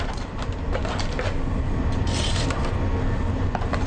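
A steady low hum of shop equipment, with a few light clicks of metal tongs as fried food is placed into a cardboard takeaway box.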